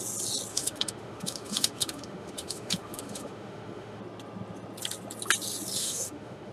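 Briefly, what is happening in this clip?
Blue painter's tape being peeled off watercolor paper.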